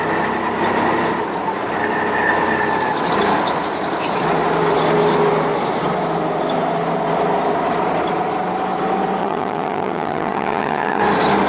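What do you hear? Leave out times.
Go-karts running on a track, the drone of their motors rising and falling in pitch as they speed up and slow down.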